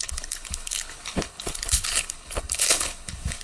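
A Panini Select trading-card pack's foil wrapper being torn open and crinkled by hand: a run of crackles, with louder rips about one and a half and two and a half seconds in.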